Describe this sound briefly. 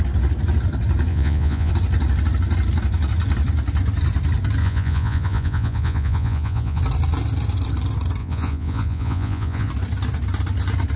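Engines of classic cars running at low speed as they roll past, a steady deep rumble.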